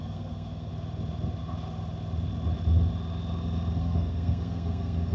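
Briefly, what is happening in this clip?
Honda NC750X motorcycle's parallel-twin engine running on the move, with wind and road noise.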